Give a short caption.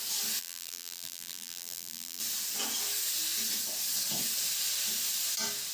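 Potatoes and tomato sizzling in hot oil in a steel kadai, stirred with a metal spatula that scrapes and clicks against the pan. A few sharper knocks stand out.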